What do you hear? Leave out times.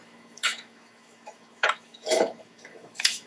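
Irregular metallic clinks and knocks of steel bike-rack parts being handled and fitted at a trailer-hitch receiver, with a faint steady hum underneath.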